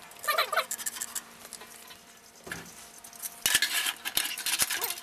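Stainless steel frames of a rotary vibrating sieve clinking, scraping and knocking against each other as they are set in place and clamped. There are a few clinks at first, then a busy run of sharp metal knocks and scrapes through the second half.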